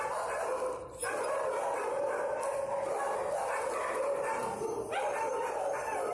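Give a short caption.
Many dogs barking, yipping and howling at once in a shelter kennel block: a steady, unbroken din of overlapping calls.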